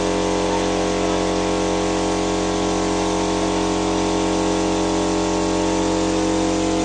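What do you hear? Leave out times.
Spray gun hissing as it sprays PU polish, over the steady hum of the air compressor motor that feeds it.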